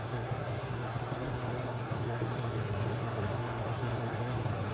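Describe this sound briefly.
1977 Chevrolet Corvette's 350 small-block V8 idling steadily, with an even low pulse.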